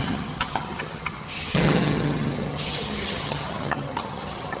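A body landing heavily on tatami mats about two seconds in, a breakfall or throw, its thud dying away in the hall's echo, with lighter taps of feet on the mats around it.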